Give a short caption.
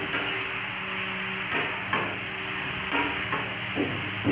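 Metal spatula scraping and knocking against the sides of a large metal kadhai while stirring grated vegetables sautéing in oil.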